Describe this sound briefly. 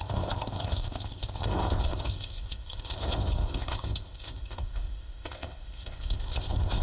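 A hamster running in a plastic exercise wheel.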